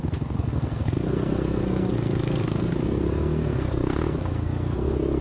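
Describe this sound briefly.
Honda TRX400EX ATV's single-cylinder four-stroke engine under way.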